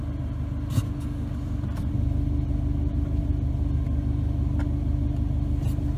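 An engine idling steadily, a low even hum that cuts off suddenly near the end.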